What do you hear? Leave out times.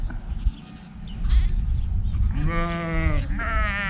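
A flock of sheep bleating: a dozen or more wavering calls of differing pitch, some overlapping, coming in clusters over a steady low rumble.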